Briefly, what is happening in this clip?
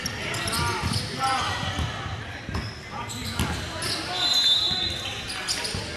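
Basketball being dribbled and bounced on a hardwood gym court in a large echoing hall.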